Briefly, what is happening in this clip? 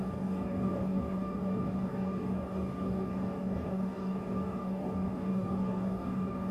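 Airliner cabin noise while taxiing: the jet engines at low power give a steady low hum with a thin, steady high whine above it, heard from inside the cabin.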